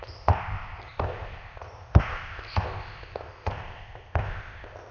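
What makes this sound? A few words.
basketball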